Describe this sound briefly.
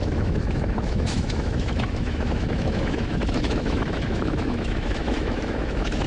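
Wind buffeting the microphone and mountain bike tyres running over a rough, rocky trail at speed, with scattered sharp knocks and rattles from the bike.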